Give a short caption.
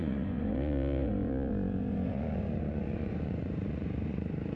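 Honda CRF150RB dirt bike's single-cylinder four-stroke engine running under way on a dirt trail, its pitch rising and falling over and over as the throttle is opened and closed.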